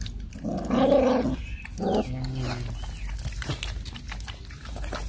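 A dog vocalizing: a drawn-out pitched call about a second in, the loudest sound, then a shorter one just after two seconds. Small clicks of puppies eating from a plastic feeding bowl follow.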